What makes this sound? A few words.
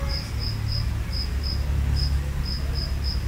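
cricket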